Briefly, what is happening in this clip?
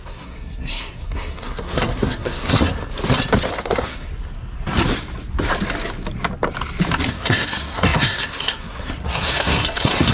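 Trash being rummaged through in a dumpster: cardboard boxes and plastic wrap shifted and dropped, with ceramic cups clinking and clattering, in an irregular run of knocks and crackles.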